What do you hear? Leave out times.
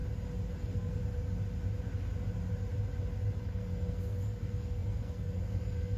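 PKP Cargo ET22 electric locomotive running with a freight train, heard from the cab: a steady rumble of wheels on rail and machinery with a held tone.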